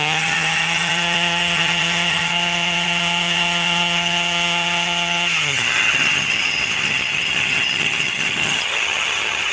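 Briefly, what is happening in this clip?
26 cc two-stroke brush cutter engine idling.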